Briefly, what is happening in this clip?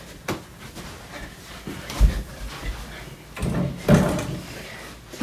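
Thuds and knocks from a mini basketball game at an over-the-door hoop: the ball hitting the backboard and the wooden door, and bodies bumping against the door, scattered throughout.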